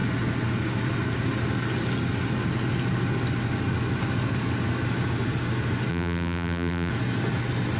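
Steady low mechanical hum over an even hiss, unchanging throughout, with a couple of faint ticks.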